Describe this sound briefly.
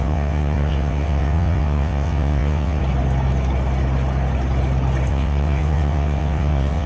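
Gasoline pouring in a steady stream from a fuel tank's sending-unit opening and splashing into a drain bucket, over a steady low mechanical hum that pulses evenly.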